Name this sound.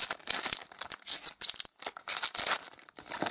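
foil wrapper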